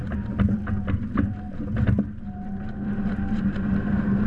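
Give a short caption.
Water rushing along the hull of a Windrider Rave trimaran under sail, with wind buffeting the boat-mounted camera's microphone in a loud, steady rumble. Frequent sharp ticks of spray hit the camera.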